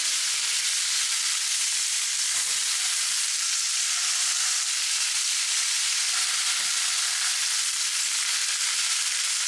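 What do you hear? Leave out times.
Beef tenderloin steaks searing in a very hot, oiled cast-iron skillet: a steady, high sizzling hiss of meat frying.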